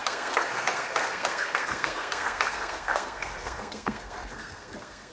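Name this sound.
applause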